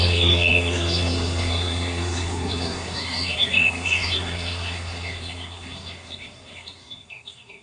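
Background soundtrack of birdsong chirps over a low steady drone, fading out gradually to silence near the end.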